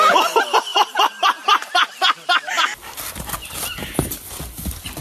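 A person laughing hard in quick regular bursts, about four a second, for about three seconds. The sound then changes abruptly to a low rumble with a few dull thuds from a horse bucking on sand.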